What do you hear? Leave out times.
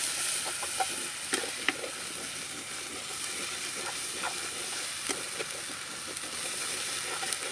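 Onion, ginger-garlic and turmeric masala frying in oil in a kadhai, a steady sizzle, with a metal ladle scraping and clicking against the pan now and then as it is stirred. The masala is being bhuna, fried down until the spices cook through.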